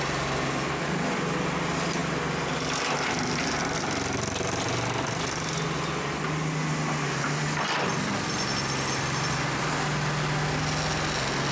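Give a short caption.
Doosan Solar 130W-V wheeled excavator's diesel engine running under load while it digs and loads sand, its note dipping and rising with the work, with a few sharp knocks.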